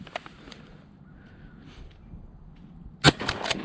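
A quiet stretch, then about three seconds in a single loud, sharp shotgun report, followed within half a second by two fainter sharp cracks.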